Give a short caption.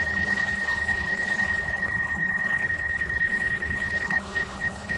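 DJI Mavic 2 Zoom obstacle-proximity warning beeping from the flight app: a couple of single beeps.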